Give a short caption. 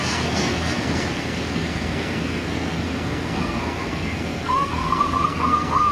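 Birds chirping and singing.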